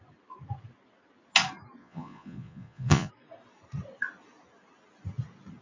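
Handling noise from the recording device being moved and adjusted: a series of low thumps and bumps, with two sharp clacks about a second and a half apart, the first about one and a half seconds in.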